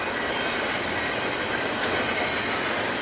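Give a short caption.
Double-stack intermodal container train rolling past: a steady rumble and rattle of the well cars on the rails.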